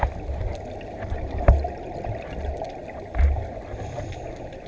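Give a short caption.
Muffled underwater noise heard through a GoPro's waterproof housing: a steady low water rush, broken by low rumbling bubble bursts from scuba regulators and a few sharp clicks and knocks.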